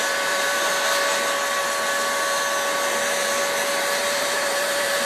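Electric heat gun running steadily: a rush of blown air with a steady whine from its fan motor. It is blowing hot air onto a glued paper pattern to soften the glue so the pattern peels off.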